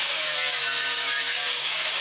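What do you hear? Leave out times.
An electric power tool's motor running at high speed with a whine and a hiss.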